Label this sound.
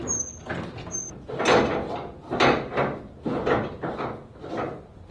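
floor jack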